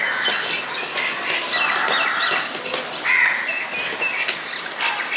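Close-up eating sounds: fingers mixing rice and fish curry on a steel plate and a mouthful being chewed, with wet clicks and smacks. Short high chirps sound in the background now and then.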